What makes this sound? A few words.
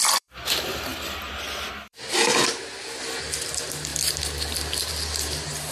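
pouring water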